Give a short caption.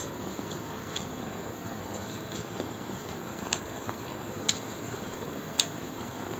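Eating by hand from a steel plate: scattered small clicks and smacks as fingers scrape and gather rice on the metal plate and the mouth chews, close on a clip-on microphone.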